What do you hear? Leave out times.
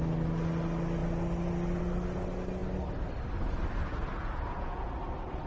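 BMW M1's straight-six engine running as the car drives by at speed, over road and wind noise.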